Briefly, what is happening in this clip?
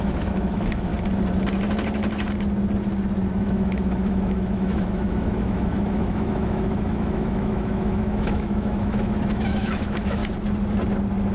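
Air-cooled VW flat-four engine of a Baja Bug running at a fairly steady pitch as it drives slowly over a rough dirt track, heard from inside the cab.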